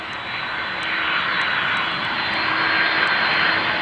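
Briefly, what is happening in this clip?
Jet airliner's engines at takeoff power.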